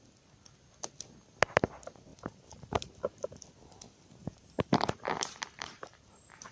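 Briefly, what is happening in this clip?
Small campfire of dry sticks crackling.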